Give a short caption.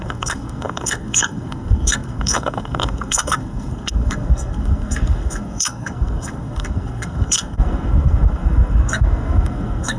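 American red squirrel chewing food held in its forepaws, close to the microphone.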